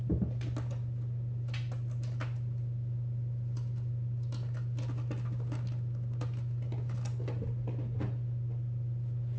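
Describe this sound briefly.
Scattered light taps and scuffs as a cat bats a soft ball about on carpet and a scratching post.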